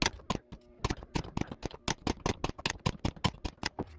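Ratchet head of a click-type torque wrench clicking rapidly, about five clicks a second, as the wrench is swung back and forth on the differential's ring-gear bolts. The clicking stops a little over three and a half seconds in, and a dull thump follows near the end.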